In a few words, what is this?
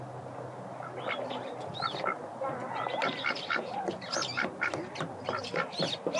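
duck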